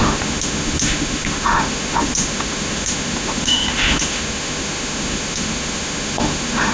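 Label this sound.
stylus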